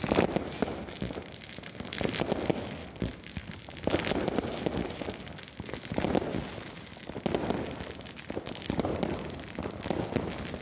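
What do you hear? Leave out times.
Many fireworks going off at once.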